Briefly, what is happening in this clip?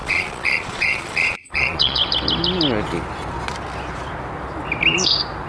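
Outdoor chirping.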